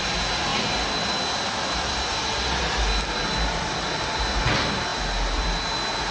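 Pet grooming blow dryer running steadily: a loud, even rush of air with a thin high whine, and a short click near the end.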